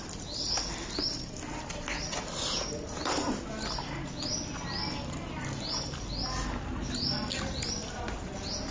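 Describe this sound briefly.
Fingers squelching and mixing rice with curry on a steel plate, in soft wet clicks. Over it a small bird chirps again and again in quick runs of short falling chirps.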